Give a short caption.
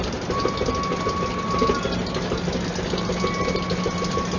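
Small Plymouth switcher locomotive's engine running under load as it pulls an open passenger car slowly along the track.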